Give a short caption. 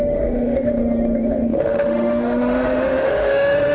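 Ferrari F430 GT race car's V8 engine heard from inside the cockpit, pulling hard with its pitch climbing.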